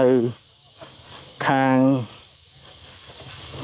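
A man talking in short spoken phrases, one syllable drawn out about two seconds in, over a steady background hiss that grows louder near the end.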